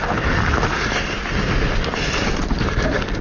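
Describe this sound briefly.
Mountain bike riding fast over a rough dirt trail: a steady rumble of tyres on dirt and rock, with frequent clicks and rattles from the bike.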